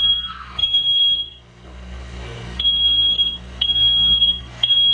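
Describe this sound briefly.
Smoke alarm sounding its evacuation pattern: three loud, high, steady beeps.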